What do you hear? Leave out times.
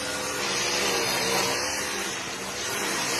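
Petrol brush cutter engine running steadily, its pitch wavering slightly up and down.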